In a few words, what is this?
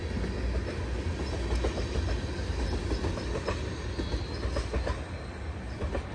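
train horn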